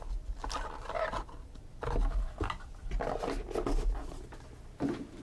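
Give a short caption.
Trading-card box being unpacked by hand: cardboard inserts lifted out and foil-wrapped card packs handled and set down, a string of sharp knocks and taps with crinkling rustles between them.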